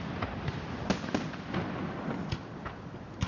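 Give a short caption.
Aerial fireworks castillo.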